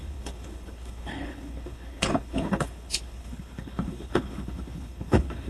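Fabric and small sewing parts being handled on a table: light rustling with a scatter of small clicks and taps, one sharper click near the end.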